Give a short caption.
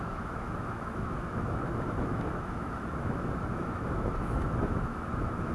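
Steady running rumble of an electric train.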